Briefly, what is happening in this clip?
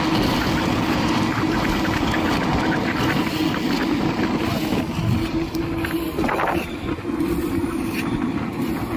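Steady drone of a motor vehicle running on the road.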